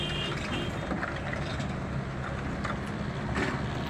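Steady roadside traffic noise with vehicle engines running. A brief high tone sounds near the start, and a few light knocks come later.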